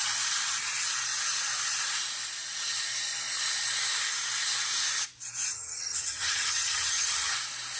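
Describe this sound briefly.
Compressed-air blow gun with a long extension nozzle hissing as it blows out a freshly tapped thread hole in a Subaru EJ25 aluminium engine block.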